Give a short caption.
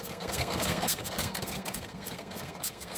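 Antique single-cylinder, hopper-cooled stationary gas engine running with its twin flywheels turning.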